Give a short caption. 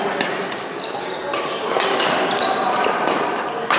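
Badminton rackets hitting a shuttlecock: sharp cracks now and then, over background voices in a large indoor hall.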